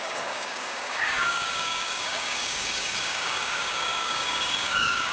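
Drilling spindle of a special-purpose machine cutting a 6 mm hole with chamfer in a valve lifter. A steady high cutting whine with hiss starts about half a second in and stops just before the end, over the splashing of flood coolant. A knock comes about four and a half seconds in.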